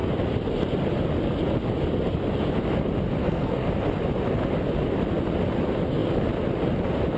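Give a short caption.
Rushing wind on a bicycle-mounted camera's microphone during a fast road descent, around 35–40 mph: a steady, loud, low rumble.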